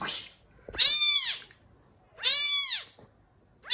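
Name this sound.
kitten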